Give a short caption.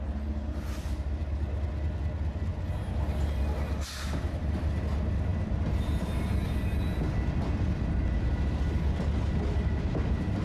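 Freight train of covered hopper cars rolling past close by: a steady low rumble and clatter of wheels on rail.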